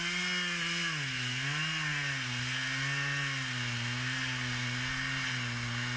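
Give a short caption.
Husqvarna 3120 two-stroke chainsaw running at high revs while cutting into a large tree trunk.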